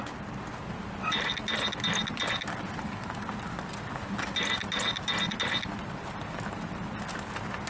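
1/10 scale RC rock crawler with a Fusion Pro brushless motor, driven in two short bursts of about a second each: a high motor and gear whine, with clicking and rattling as the tyres scrabble over stones.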